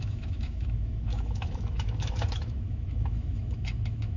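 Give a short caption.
Small metallic clicks and taps as steel bolts and nuts are handled and a nut is started onto a bolt by hand at a scooter's kickstand bracket.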